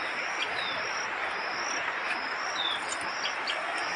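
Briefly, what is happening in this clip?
Birds chirping in a few short, scattered calls over a steady rushing background and a high, pulsing insect trill.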